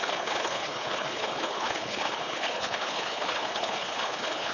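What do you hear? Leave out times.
Steady engine and running noise heard from inside an Alexander Dennis Enviro500 double-decker bus, recorded near its Cummins ISL 8.9-litre diesel engine, which drives a Voith DIWA automatic gearbox.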